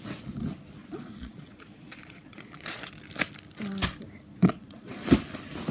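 Crinkling and rustling of plastic packaging as a squishy toy is handled close to the microphone, with a few sharper crackles and knocks between about three and five and a half seconds in.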